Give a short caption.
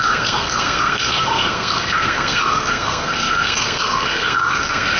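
Water dripping from a hanging glass tube into a glass bowl.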